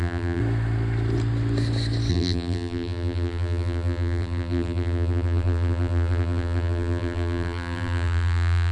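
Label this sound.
outboard motor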